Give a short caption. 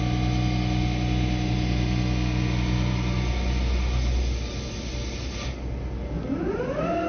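Diamond-cut wheel lathe machining the face of a spinning alloy wheel, a steady hum and hiss.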